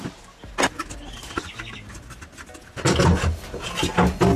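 Metal fuel tank of an old rusted generator knocking and clattering against the generator's tubular steel frame as it is worked loose and lifted off by hand: scattered clicks, then a cluster of louder knocks about three seconds in.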